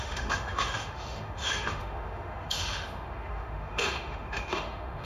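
Box cutter slicing through packing tape on a cardboard box: a series of short scratchy rasps, with a few sharp clicks and taps on the cardboard.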